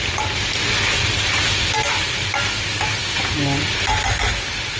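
Prawns and crab claws frying in garlic butter in a wok, a steady sizzle, while a metal spoon stirs them and clicks against the pan, with a quick cluster of clicks about three and a half seconds in.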